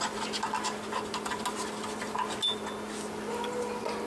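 Light metallic clicks and scrapes of parking-brake shoe hardware (springs, shoes and adjuster) being handled at a rear wheel hub, with a sharp click at the start and another about four seconds in, over a steady low hum.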